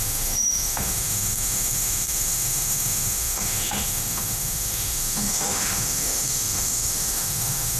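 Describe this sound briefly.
Onion-tomato masala sizzling in a wok while a metal spoon stirs it and fried bitter-gourd slices are mixed in, with occasional sharp clicks of the spoon against the pan.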